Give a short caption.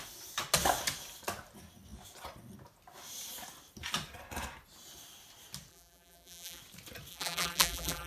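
A large dog moving about and greeting people.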